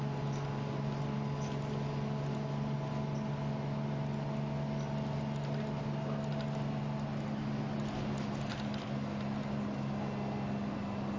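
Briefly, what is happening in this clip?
The Detroit Diesel 6V92TA two-stroke V6 diesel of a 1994 New Flyer D40 city bus running steadily at an even speed, heard from inside the bus as a steady hum.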